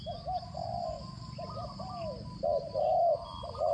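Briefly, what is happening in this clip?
Spotted doves cooing.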